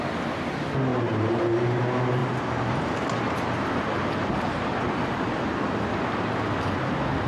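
Road traffic noise, with one vehicle's engine hum standing out for about a second and a half starting about a second in.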